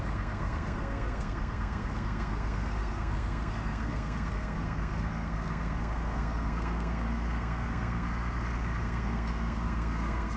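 Vehicle driving on a gravel road, heard from inside the cabin: a steady low engine hum with tyre noise.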